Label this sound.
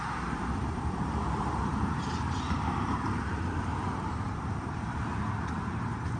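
car engine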